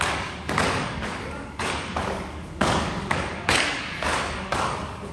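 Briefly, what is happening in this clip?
Jiu-jitsu belts whipped against the back of a newly promoted student's gi as he runs the belt gauntlet.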